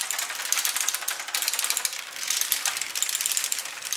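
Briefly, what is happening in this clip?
Steel marbles clattering through clear plastic tubing and a marble demagnetizer: a dense, rapid, continuous clicking of marble against marble and tube.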